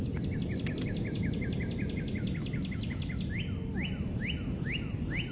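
A songbird singing: a fast trill of about eighteen repeated chirps, then five slower rising whistled notes, over a steady low background rumble.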